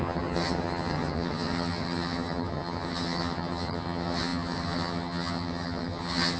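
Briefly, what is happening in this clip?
A sailing yacht's engine running steadily as a low hum, with wind buffeting the microphone and water washing past the hull.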